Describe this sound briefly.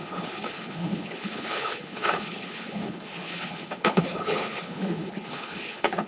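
Oily spice gravy sizzling in a large metal cooking pot while a long iron ladle stirs it. The ladle scrapes and knocks against the pot in a series of sharp clicks.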